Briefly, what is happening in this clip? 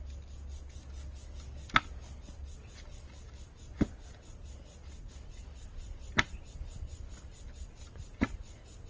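Manual post-hole digger being driven into soft soil.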